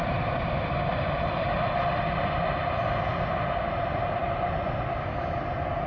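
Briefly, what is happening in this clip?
An Emirates Airbus A380's jet engines on its landing roll just after touchdown.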